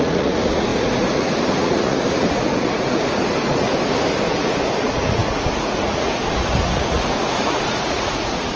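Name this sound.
ocean waves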